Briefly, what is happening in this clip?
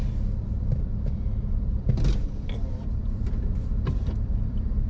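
Steady hum of a car idling with its air conditioning running, heard from inside the cabin.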